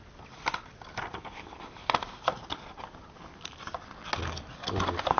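Paper rustling and crinkling, a scatter of short crackles and taps, as a folded paper user manual is handled and unfolded.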